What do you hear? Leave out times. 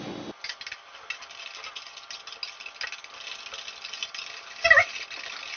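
Eggs and sugar being beaten by hand in a metal mixing bowl, the utensil clicking and clinking rapidly against the bowl's side. Two sharp knocks come first.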